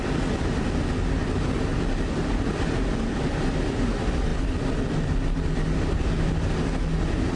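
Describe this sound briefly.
Cable-hauled airport people-mover car running along its elevated concrete guideway, heard from on board: a steady rumble with brief low hums that come and go.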